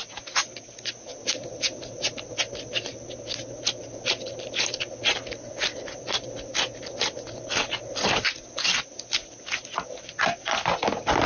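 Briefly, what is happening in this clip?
Glossy slime being squished and stretched by hand, giving irregular clicks and pops.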